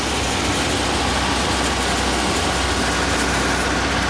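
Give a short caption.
Heavy truck engine idling steadily with a constant low rumble, typical of the recovery truck's diesel left running.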